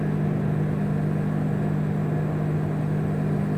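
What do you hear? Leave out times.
Samsung microwave oven running with a steady, even hum.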